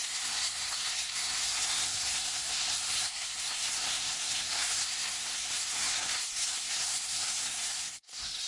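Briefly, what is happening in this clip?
Turmeric-coated fish shallow-frying in hot mustard oil in a steel kadai.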